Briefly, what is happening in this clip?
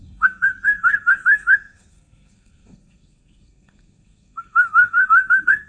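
Animal calls: soft, short low grunts.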